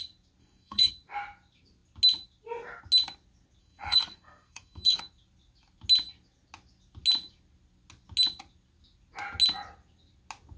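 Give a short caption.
DSC alarm keypad beeping a single high note as its keys are pressed.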